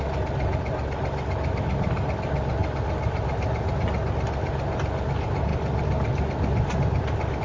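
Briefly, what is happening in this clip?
Diesel engine of a narrow-gauge forest railway train running steadily under way, heard on board as the train rolls along the track. A few sharp clicks from the wheels on the rails break through now and then.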